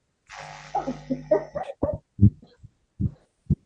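A video-call participant's microphone coming on after dead silence: faint background noise with a steady low hum, a few muffled, indistinct voice fragments, then several short, low, muffled knocks or syllables.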